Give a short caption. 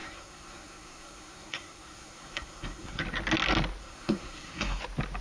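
A golf driver striking a ball off the tee.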